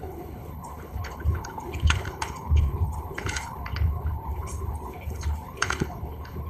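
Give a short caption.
Iveco truck cab on the move.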